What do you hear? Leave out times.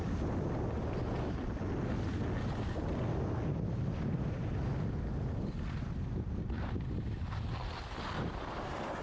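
Wind rushing over the camera microphone as the skier goes downhill, mixed with skis scraping and hissing on packed, groomed snow.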